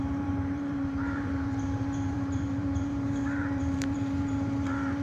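A single sharp click about three and a half seconds in as a dried seed pod bursts open in puddle water, over a steady low hum. A bird calls four times in the background.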